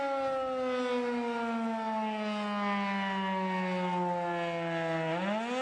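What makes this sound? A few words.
warning siren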